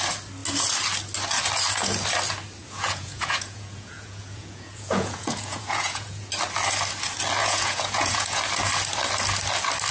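Wire whisk stirring a wet cocoa-powder and sugar mixture in a metal saucepan, in quick repeated scraping strokes against the pan, with a quieter pause about two and a half to four and a half seconds in.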